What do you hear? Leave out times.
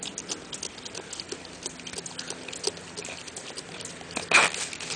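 A golden retriever–cocker spaniel mix licking whipped cream out of a small paper cup: a steady run of quick, wet licking clicks.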